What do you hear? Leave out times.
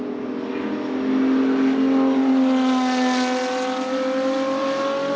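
Porsche 917K's 4.5-litre flat-12 racing engine at high revs on track. The note climbs and steps down at gear changes.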